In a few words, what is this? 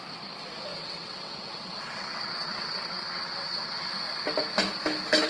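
crane engine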